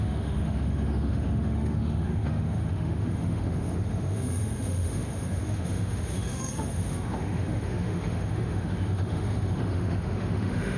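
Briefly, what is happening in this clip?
Hitachi EX130 amphibious excavator's diesel engine running steadily as the machine travels on its pontoon tracks.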